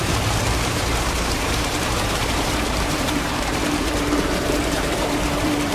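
Small brook running and splashing over rocks under a crust of ice, a steady rush of water close by.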